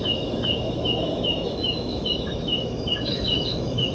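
Night insects chirping: a short, high chirp repeating evenly about two and a half times a second. A single faint click comes near the end.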